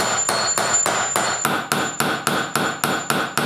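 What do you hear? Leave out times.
A woodworking machine running steadily, one of its tones falling away as it spins down.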